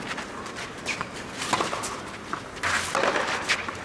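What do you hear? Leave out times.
Tennis rally on a clay court.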